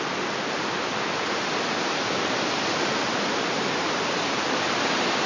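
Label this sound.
surf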